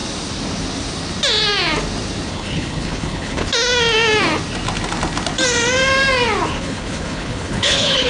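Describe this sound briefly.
A young ginger-and-white kitten meowing over and over.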